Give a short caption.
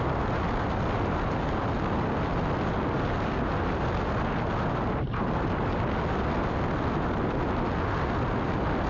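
Steady wind rush buffeting the microphone of a handlebar-mounted action camera on a road bike going fast downhill.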